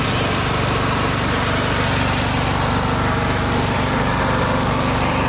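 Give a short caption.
Craftsman LT1000 lawn tractor engine running steadily under load as the tractor drives along.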